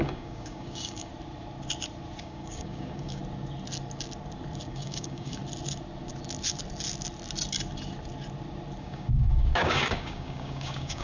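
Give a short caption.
Hard plastic tool attachments and a plastic carry case being handled and set down on a wooden table.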